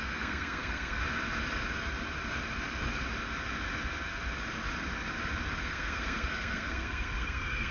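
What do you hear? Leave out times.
Wind rushing over the microphone of a camera riding on a moving motorcycle, with the motorcycle engines running steadily underneath.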